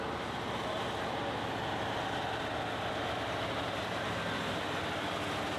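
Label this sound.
truck engine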